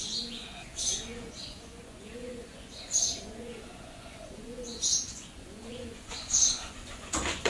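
A pigeon cooing over and over, about one low rising-and-falling coo a second, with short high bird chirps in between. A sharp knock comes near the end.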